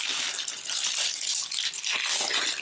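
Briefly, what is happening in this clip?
Clear plastic bag crinkling and rustling as a squishy stress ball is unwrapped from it by hand.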